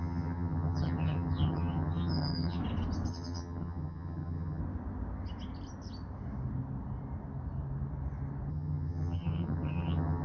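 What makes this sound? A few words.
bird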